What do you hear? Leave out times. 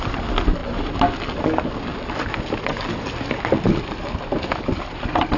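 Mountain bike riding over a dirt forest trail: irregular clicks, knocks and rattles from the bike and the ground over a low rumble.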